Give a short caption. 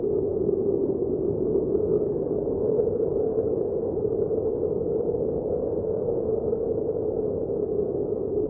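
A steady droning hum over a soft hiss, even and unbroken, with no beat or change.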